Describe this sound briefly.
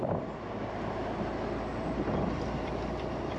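Cab-interior drone of a Volvo semi-truck under way: diesel engine and road noise, steady, with the low engine rumble swelling and easing a few times.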